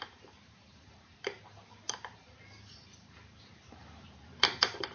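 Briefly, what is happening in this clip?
Sharp metallic clicks and taps of steel pliers and pins against a drilled steel jig plate while wire is bent.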